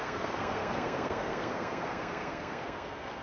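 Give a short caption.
Surf washing up the beach: a steady rush of breaking waves and foam at the shoreline.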